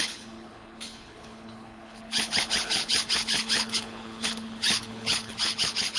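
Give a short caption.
Airsoft rifle firing: a few separate shots.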